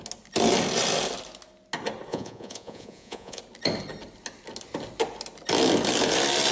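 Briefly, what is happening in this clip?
Cordless electric ratchet running in about four short bursts on a car's hood hinge bolt.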